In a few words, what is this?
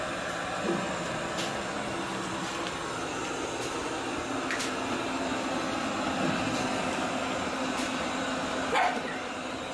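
dog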